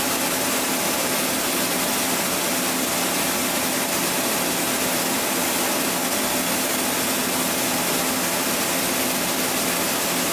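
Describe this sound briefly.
CNC machining centre running a light finishing pass in copper with a 1 mm ball end mill at about 20,000 rpm: a steady hiss with a few faint steady tones beneath it, unchanging throughout.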